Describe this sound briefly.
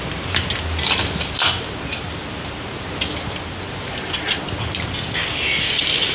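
A hand squeezing and crushing tomatoes in tamarind water in a stainless steel bowl: faint wet squelches with scattered light clicks against the bowl.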